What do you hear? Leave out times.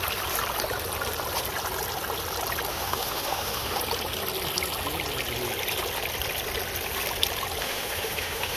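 Small backyard stream trickling, a steady water sound.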